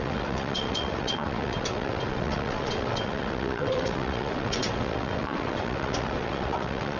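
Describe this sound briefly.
Irregular metallic clicks and clinks of metal parts and fasteners being fitted by hand onto an X-ray unit's column frame, over a steady low background hum.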